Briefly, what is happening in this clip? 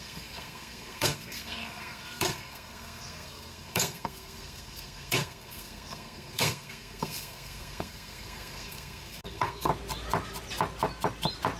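A steel cleaver chopping garlic on a wooden chopping board: a handful of single heavy knocks.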